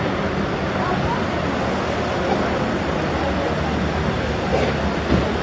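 Street traffic: the steady noise of a queue of slow-moving and idling cars, with indistinct voices of passers-by, a little more prominent near the end.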